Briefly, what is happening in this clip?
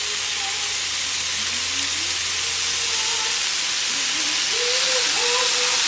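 Beef rib meat sizzling in a hot frying pan.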